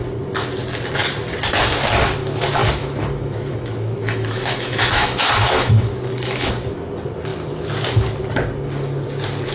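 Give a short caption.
Foil trading-card packs torn open and crinkled by hand, with the cards flicked and shuffled, in irregular bursts of crackling.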